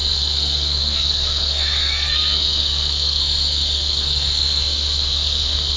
Ludrong Zur Lam 11 NE, Thimphu, Bhutan - Tree Ears Recording of Cicadas
Tree Ears Recording of Cicadas - 2. October 2022 - Recorded with Sonorous Objects SO.1 mics and Centrance Mixerface to iphone.